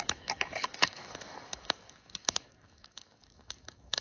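Freshly lit SOL fire-starting fuel cube burning and bubbling, giving irregular sharp crackles and pops, with a quick cluster of clicks near the end as the small stove beside it is handled.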